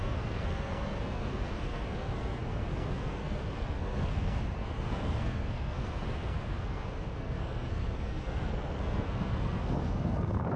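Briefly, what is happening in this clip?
Strong wind buffeting the microphone, a steady loud rushing and rumbling throughout.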